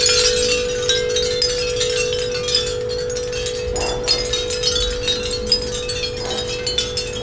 I love reading on the deck, to the sound of oystershell windchimes in the gentle morning breeze. Sometimes the wind kicks up high enough to engage the big 55" Corinthian Bells windchimes. Inside, Desi alerts to somebody walking by on the street and has to come out to sniff the air.